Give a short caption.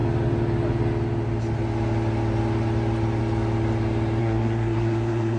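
An off-road 4x4's engine running at a steady, unchanging speed: a constant low hum with no revving.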